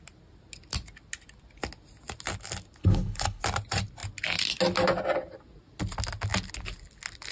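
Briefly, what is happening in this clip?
Thin clear plastic shrink-wrap being torn open and peeled off a stack of cork trivets by hand. Scattered rips and crackles come first.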